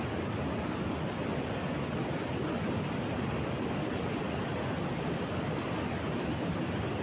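Waterfall roaring steadily: the constant rush of falling water, unbroken and even in loudness.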